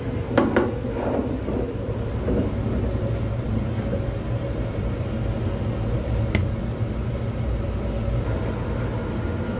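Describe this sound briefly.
Rice flour mill running steadily, a low hum under a rushing noise, as soaked rice is ground into flour.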